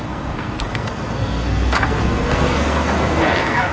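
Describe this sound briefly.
Street traffic noise with a car passing.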